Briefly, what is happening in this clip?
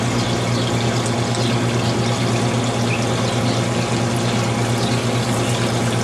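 Steady low mechanical hum with an even rushing hiss over it, unchanging throughout, with faint brief high chirps scattered through.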